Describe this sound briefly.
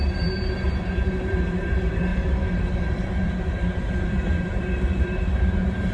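Empty covered hopper cars of a freight train rolling past with a steady low rumble.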